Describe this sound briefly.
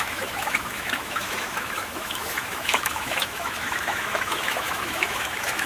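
Water splashing and trickling as sprint kayak paddles strike the water, with a few sharper splashes standing out now and then.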